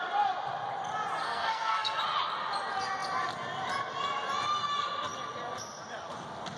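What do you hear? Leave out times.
A basketball being dribbled and bouncing on a hardwood gym floor during a game, under continual voices and shouts from spectators and players. The sound echoes around a large gymnasium.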